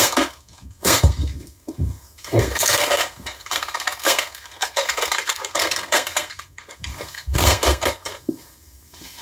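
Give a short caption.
Two Nerf Elite Disruptor dart blasters being primed and fired over and over, giving sharp spring-plunger snaps and the clacks of the priming slides, in irregular clusters.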